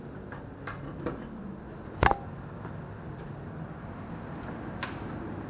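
Closet door being opened by hand: a few light clicks and taps, and one loud sharp knock a little over one and a half seconds in.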